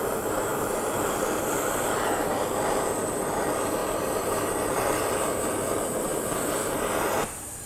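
Handheld kitchen blowtorch burning with a steady hissing flame, caramelizing the sugar on top of a crème brûlée. The flame cuts off near the end.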